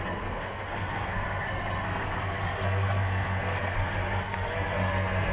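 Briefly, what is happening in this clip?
Pickup truck engine running steadily as the truck, towing an enclosed cargo trailer, pulls up and comes to a stop; a steady low hum.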